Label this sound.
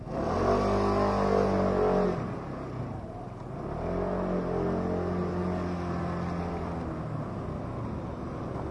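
vehicle engine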